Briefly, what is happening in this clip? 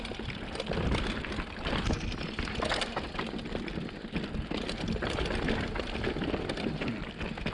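Mountain bike riding over a dirt forest singletrack: continuous tyre and trail noise with frequent knocks and rattles from the bike.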